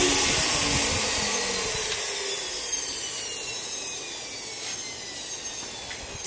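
A machine's motor spinning down after being switched off: a whine falling in pitch under a fading hiss, with a few light clicks in the second half.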